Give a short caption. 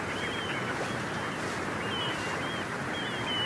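Open-country ambience: a steady rushing noise with many short, high bird chirps repeating throughout.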